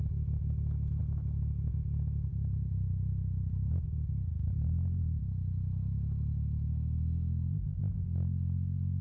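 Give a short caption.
Yamaha Tracer 900 GT's 847 cc inline-three engine through an Akrapovic exhaust, running on a Woolich dyno tune.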